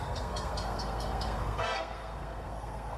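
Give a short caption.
CSX SD50-3 locomotive's air horn sounding a series of short toots as the freight train approaches, over a steady low rumble.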